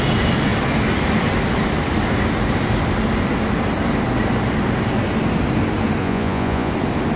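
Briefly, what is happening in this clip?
Steady rumble and hum inside a C151B North South Line train waiting in a queue of trains.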